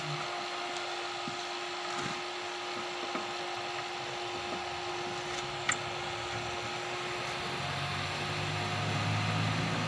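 A powered-up 1000-watt power amplifier giving a steady hiss and hum, with a low hum growing stronger about seven and a half seconds in. The extra noise is put down to the iron core of its power transformer.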